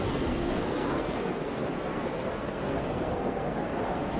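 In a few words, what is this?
ocean waves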